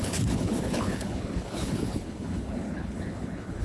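Low, steady wind rumble on the phone's microphone, with a short bump about half a second in.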